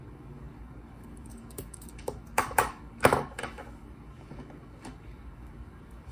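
Pen writing on a calendar page, then a handful of sharp taps and clicks, the loudest two about two and a half and three and a quarter seconds in, as the last exclamation mark is dotted and the pen is lifted away.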